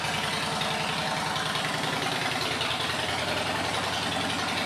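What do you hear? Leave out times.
Harley-Davidson Fat Boy Lo V-twin with Vance & Hines exhaust pipes starting.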